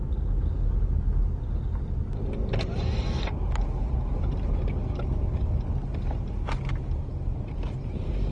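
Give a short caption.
Car driving slowly, heard from inside the cabin: a steady low rumble of tyres and engine.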